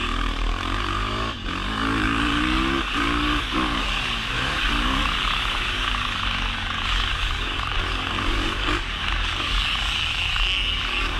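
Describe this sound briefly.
Honda CRF450 motocross bike's single-cylinder four-stroke engine revving up and down hard through the gears, its pitch climbing under throttle and dropping at each shift or roll-off, with heavy wind buffeting on the helmet-mounted camera.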